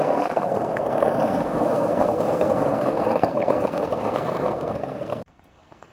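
Skateboard wheels rolling over rough, cracked asphalt: a loud, steady rolling rumble that cuts off suddenly about five seconds in, leaving a much quieter background.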